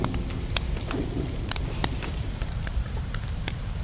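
Wood campfire crackling: scattered, irregular sharp pops over a low steady rumble.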